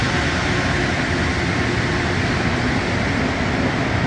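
Rubber-tyred Montreal Metro train running through the station as a loud, steady noise. A faint whine fades out in the first couple of seconds.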